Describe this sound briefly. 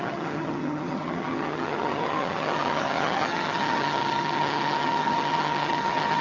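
Axelson geared-head lathe running, its headstock gears giving a steady mechanical whine.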